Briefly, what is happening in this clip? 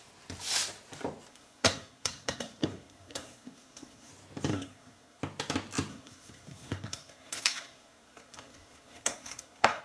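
Irregular clicks, knocks and clatter of plastic and metal parts as an LG 22LD310 LED TV is taken apart: the plastic back cover is handled and screws in the metal chassis are undone with a hand screwdriver.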